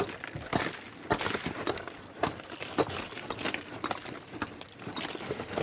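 A hand tool swung at a rock column, striking rock about twice a second with sharp metallic clinks and smaller clicks of broken rock between the blows.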